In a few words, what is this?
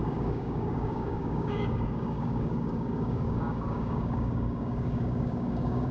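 boat engine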